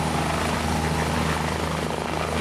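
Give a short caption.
OH-58D Kiowa Warrior helicopter hovering low and turning in place, its four-bladed main rotor and turbine running at a steady pitch.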